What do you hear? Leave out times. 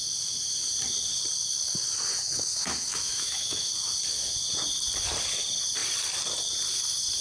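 A steady, high-pitched chorus of forest insects, with scattered short bird calls.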